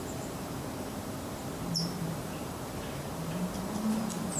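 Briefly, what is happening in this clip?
A small songbird, which the uploader takes for a California towhee, giving sharp, short 'cheep' calls.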